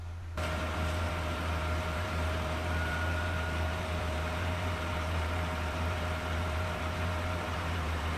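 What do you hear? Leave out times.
Heavy diesel engine of a Mack concrete mixer truck idling with a steady low hum.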